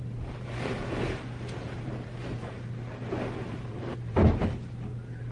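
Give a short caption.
Duvet cover and down comforter rustling and swishing as they are shaken and flung out over a bed, in several sweeps.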